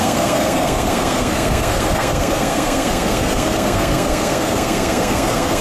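Steady rushing of a flowing river's current.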